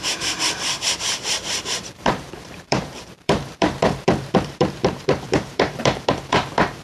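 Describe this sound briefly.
Plastic-cased archival ink pad worked by hand over a carved rubber texture plate.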